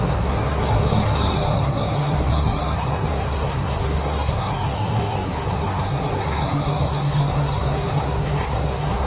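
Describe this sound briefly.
Freight train of container and tank-container wagons rolling away along the track: a steady rumble of wheels on rail that slowly fades. Faint bird chirps sound above it.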